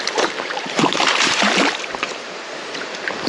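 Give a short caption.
Hooked brook trout splashing and thrashing at the water's surface as it is brought to the net.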